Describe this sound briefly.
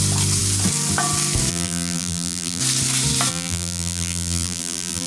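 Chopped onion, cubanelle pepper and garlic sizzling in oil in a frying pan, stirred and scraped around with a wooden spoon, with short scrapes and clicks over the steady sizzle.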